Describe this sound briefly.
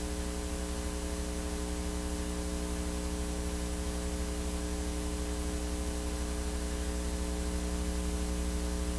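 Steady electrical mains hum with a constant hiss, unchanging throughout; no rhythmic machine clatter can be heard.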